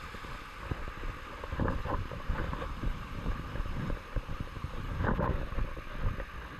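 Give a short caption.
Steady rush of a small rocky mountain stream running over rocks and cascades.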